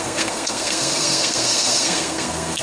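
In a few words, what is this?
room tone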